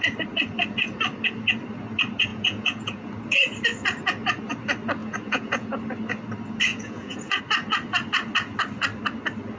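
A person laughing in four bouts of quick, repeated pulses, with short pauses between them.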